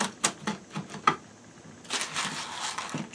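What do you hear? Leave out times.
Metal nuts and washers clicking and clinking as they are unscrewed from the threaded bolts of a wooden clamping press and set down on a wooden workbench.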